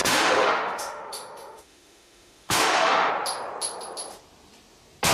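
Three 9mm pistol shots from a Glock 19, about two and a half seconds apart, each a sharp crack with a long echoing tail. Between the shots come light, ringing metallic clinks of ejected brass casings landing.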